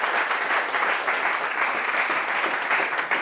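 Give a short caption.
Audience applauding.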